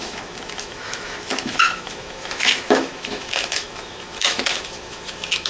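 A strip of duct tape being folded back and forth accordion style by hand: a scattering of short, quiet crinkles and rustles as the tape is creased.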